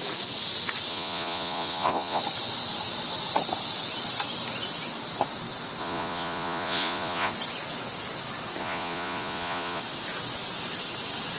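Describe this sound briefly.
Steady high-pitched drone of insects calling in chorus.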